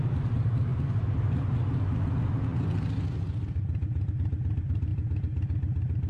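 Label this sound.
motorcycle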